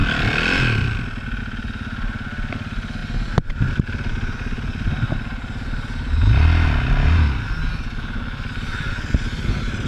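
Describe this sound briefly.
Yamaha enduro motorcycle engine revving up and down under hard throttle.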